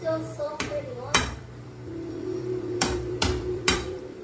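A metal spoon knocking and clinking against a metal frying pan as chicken in sauce is stirred and scooped: five sharp clinks, the loudest about one and a half seconds in and a quick group of three near the end.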